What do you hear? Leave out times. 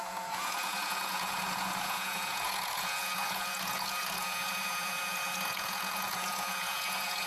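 Electric hand mixer with twin wire beaters whipping heavy cream in a glass bowl.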